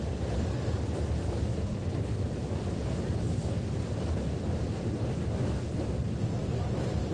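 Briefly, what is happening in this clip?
Express passenger train running across a steel truss railway bridge, heard from inside the coach by an open window: a loud, steady rumble and rattle of the running train, heavy in the low end.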